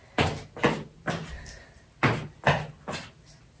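Footsteps of sandalled feet on rubber gym flooring during a stepping cardio move: faint thuds in two groups of three.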